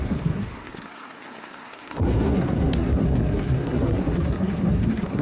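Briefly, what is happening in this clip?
Heavy rain with rolling thunder.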